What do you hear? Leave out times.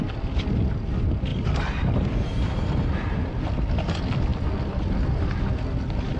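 A mountain bike rolls fast over rough dirt singletrack: a steady rumble of tyres and trail noise, with frequent short rattles and knocks from the bike over bumps and wind buffeting the microphone.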